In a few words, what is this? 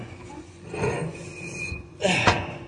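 differential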